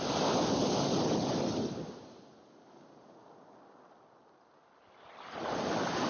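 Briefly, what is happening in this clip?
Sea waves breaking on a pebble beach and against a concrete pier base.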